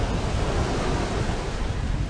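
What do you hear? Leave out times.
Small sea waves breaking and washing up over a fine-pebble and sand beach.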